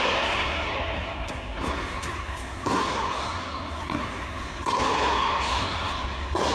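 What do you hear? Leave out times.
Tennis ball rally.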